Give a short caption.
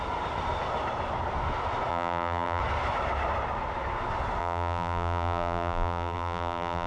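Train running past on the line: a long, steady rumble of wheels on the rails with a steady hum above it.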